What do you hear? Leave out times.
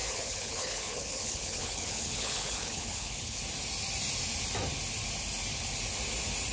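Compressed-air paint spray gun hissing steadily as it lays blue base coat on a car's door and quarter panel, over the steady low rumble of the spray booth's ventilation.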